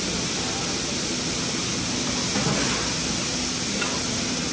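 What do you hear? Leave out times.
Food sizzling on a hibachi flat-top grill: a steady hiss.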